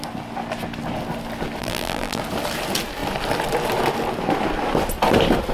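Footsteps crunching through snow, coming closer and getting louder, then a heavy thump about five seconds in as a carried firewood log is dropped.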